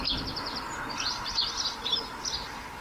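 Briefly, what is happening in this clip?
Small songbirds chirping and twittering in short high notes.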